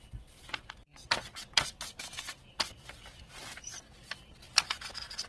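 A paper ballot being handled, rustling and crinkling, with a string of short sharp clicks and taps. The loudest clicks come about one and a half and four and a half seconds in.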